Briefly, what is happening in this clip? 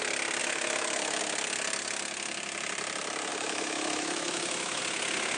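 ŻEFAM DDRBA 44 drum wood chipper running steadily while it chips a log, throwing out wood chips.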